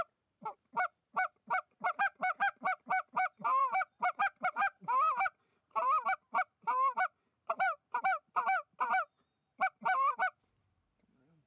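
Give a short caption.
Canada geese honking.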